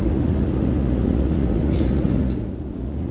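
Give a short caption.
Steady low rumble of a Boeing 787-9's engines and airflow heard inside the passenger cabin.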